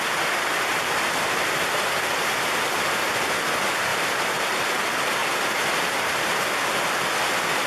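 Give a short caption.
Waterfall running: a steady, unbroken rush of falling water.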